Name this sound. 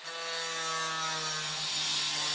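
angle grinder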